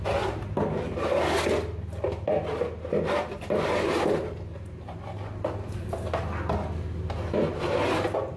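Scraping and rubbing strokes with scattered knocks against metal: cleaning work on the sludge-coated floor of a boat's steel engine compartment. A steady low hum runs underneath.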